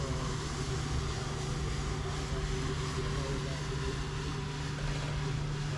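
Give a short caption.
Single-disc rotary floor machine scrubbing a shampoo-foamed wool rug, its motor running with a steady low hum over the hiss of the pad working the wet suds.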